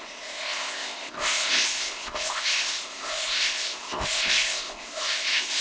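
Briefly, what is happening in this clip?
Metal block rubbed back and forth by hand on 250-grit wet-and-dry paper lubricated with WD-40, lapping its face flat.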